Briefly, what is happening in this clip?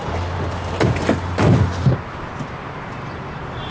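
An SUV's passenger door being shut.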